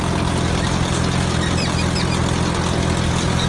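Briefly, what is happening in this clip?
Small old tractor's engine running steadily while driving along a gravel lane.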